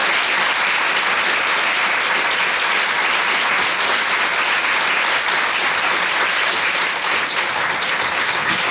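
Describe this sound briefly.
A lecture-hall audience applauding steadily and at length.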